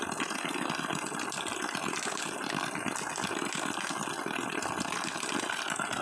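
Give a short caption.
Water from a hydraulic ram pump's 3/4-inch output pipe pouring out and splashing steadily, with many small irregular ticks. It is a fairly large flow, a sign that the pump is delivering well.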